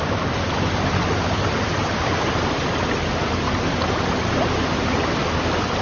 Very Hot weather, Small streams
Zoom H2n MS+XY
Hualien County, Taiwan, 28 August 2014, 09:10